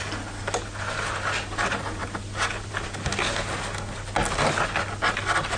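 Fingers working a display cable's connector loose under the lifted screen of an opened iMac: faint scratching and rubbing, with a small click just under a second in and a sharp click about four and a half seconds in.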